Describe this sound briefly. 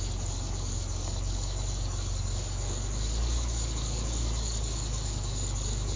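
Off-road vehicle driving slowly along a snowy trail.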